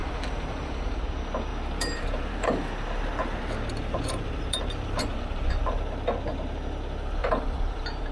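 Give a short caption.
A heavy truck engine running steadily, with scattered metallic clinks of chain and rigging hardware.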